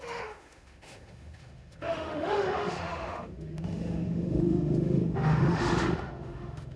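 African elephants roaring several times, loudest between about four and a half and six seconds in, over a low steady hum.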